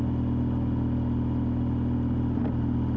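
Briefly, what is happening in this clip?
A vehicle's engine running steadily while driving, a constant low drone with road hiss.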